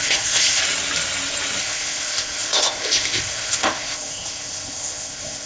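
Onion, tomato and coconut frying in oil in an open pressure cooker, a steady soft sizzle. A few sharp clicks sound over it, the loudest about two and a half seconds in.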